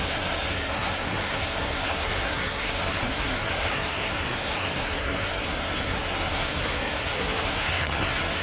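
Water pouring over a low spillway dam: a steady, even rush with no change in level. A single brief click about eight seconds in.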